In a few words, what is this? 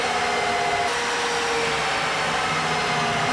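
power drill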